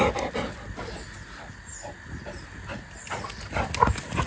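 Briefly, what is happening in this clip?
Two black dogs close by on block paving, panting and moving about. The sound is faint, with scattered small clicks.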